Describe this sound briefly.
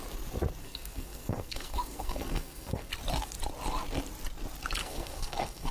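Cola pouring and dripping off a block of frozen cola ice into a plastic bowl of cola, a dense crackle of small drips and splashes.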